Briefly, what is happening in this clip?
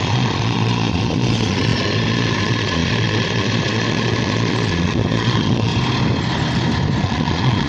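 Automated side-loader recycling truck's engine idling steadily.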